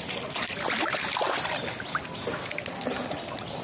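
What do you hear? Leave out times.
Water splashing as a small hooked fish thrashes at the surface of a pond.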